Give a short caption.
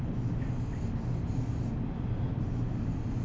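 Dry-erase marker strokes squeaking and rubbing on a whiteboard as boxes are drawn around equations, several short strokes one after another. A steady low hum runs underneath.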